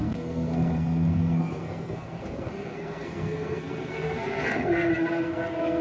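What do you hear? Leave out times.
Several sports cars, among them a Ferrari 458, driving slowly past one after another with their engines running at low revs.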